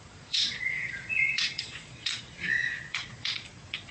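Small glass nail polish bottles clicking and clinking against one another as they are handled: a scattered series of sharp knocks, some with a short ringing tone after them.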